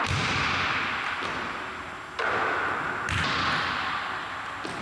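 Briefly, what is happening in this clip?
A basketball bouncing on a hardwood gym floor during repeated jump shots.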